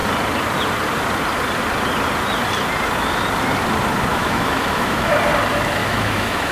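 Steady, even background noise of a town street, with no distinct rhythm, and a short louder sound near the end.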